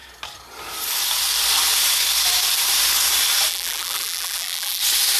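Sliced mushrooms frying in a cast-iron skillet: after a quiet start and one light click, a steady sizzle sets in about half a second in and holds.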